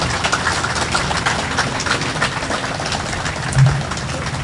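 Small crowd applauding, a steady patter of scattered claps over a low rumble, with one dull bump about four seconds in.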